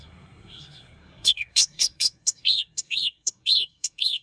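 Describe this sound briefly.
Orange-headed thrush (anis merah) singing.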